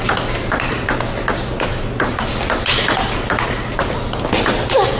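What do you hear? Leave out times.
A long table tennis rally.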